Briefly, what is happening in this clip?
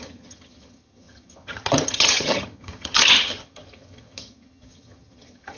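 Crunchy slime being squeezed, stretched and folded by hand, giving a crackling crunch with each squeeze.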